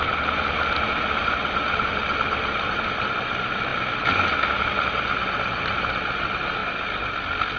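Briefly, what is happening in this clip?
Motorcycle engine pulling away and accelerating.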